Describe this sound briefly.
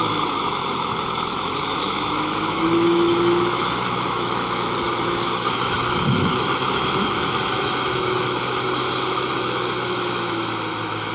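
Kubota M6040SU tractor's diesel engine working under load while its rotary tiller churns through wet paddy mud.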